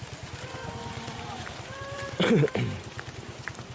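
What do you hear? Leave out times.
A small engine running steadily, a low, even pulsing throughout.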